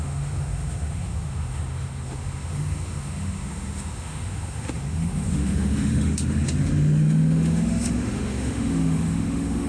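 Steady low rumble with a motor vehicle's engine rising in pitch and level about halfway through, then easing off. A few sharp clicks come during the swell.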